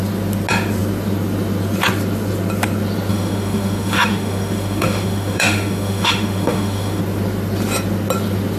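Metal spoon stirring a dry flour mixture in a metal mixing bowl, clinking against the bowl about nine times at irregular intervals, over a steady low hum.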